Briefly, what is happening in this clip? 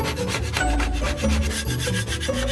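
Metal putty knife scraping softened varnish off a teak-veneer panel in repeated strokes.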